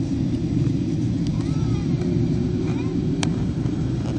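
Steady, loud low rumble of cabin noise inside a Boeing 767-300ER on descent: engine and airflow noise heard from a window seat. Faint voices are in the background, and a single sharp click comes about three and a half seconds in.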